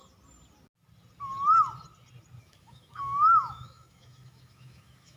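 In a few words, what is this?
bird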